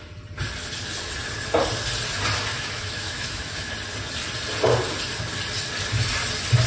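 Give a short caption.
Oil heating in an aluminium pot on an electric hot plate: a steady faint hiss with occasional light pops and ticks.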